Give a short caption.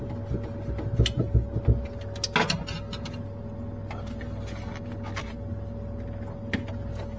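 Scattered clicks, taps and knocks of hands handling and fitting a refrigerator's finned evaporator coil.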